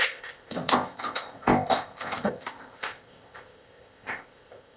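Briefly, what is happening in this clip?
Metal clamps being handled and set onto a glued wooden rail.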